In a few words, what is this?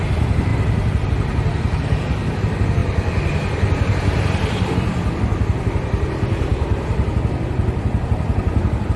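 motor vehicle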